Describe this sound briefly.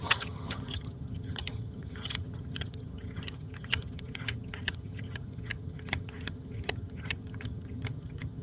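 Domestic cat chewing and crunching on a freshly caught southern flying squirrel.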